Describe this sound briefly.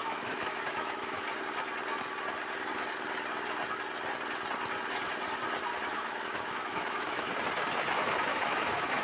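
Areca nut cracking machine running under its engine, a steady drone with a dense rattle of nuts being cracked as whole areca nuts are fed into the hopper.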